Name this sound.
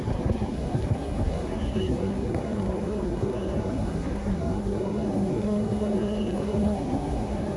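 boat engine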